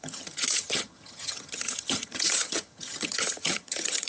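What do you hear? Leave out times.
Slime being stretched and pressed by hand, giving a rapid run of sharp, sticky crackles and pops.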